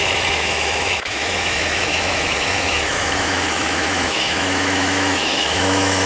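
Festool Rotex 6-inch random-orbit sander running steadily against the edge of an elm slab, sanding off dried CA glue. A higher hum comes in and out during the second half.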